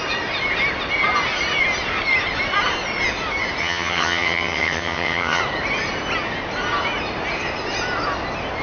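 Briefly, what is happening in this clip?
Many seabirds calling over one another.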